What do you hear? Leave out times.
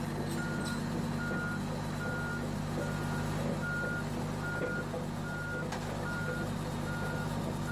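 Komatsu D85EX-15 bulldozer's diesel engine running steadily, heard from the cab.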